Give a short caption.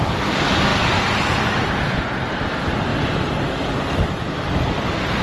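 Wind buffeting the microphone over a steady low rumble of riding, with three louder hissing swells spread through.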